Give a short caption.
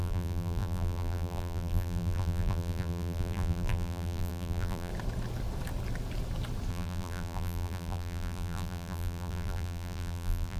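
Badgers and foxes crunching and chewing peanuts: many small, irregular crunches and clicks over a steady low rumble.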